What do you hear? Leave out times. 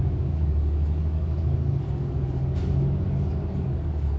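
City bus engine and drivetrain heard from inside the passenger cabin.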